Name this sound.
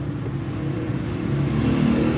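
traffic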